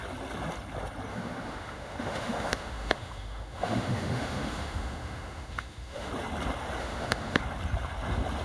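Asian elephant wading and splashing through muddy pond water, the sloshing coming in surges a few seconds long. A few sharp clicks are heard over it, the loudest pair about three seconds in.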